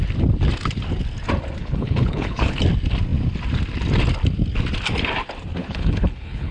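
Downhill mountain bike riding fast over rough dirt and rock: a steady rumble of wind on the microphone and tyres on the ground, broken by frequent short clatters and knocks from the bike on the rough trail.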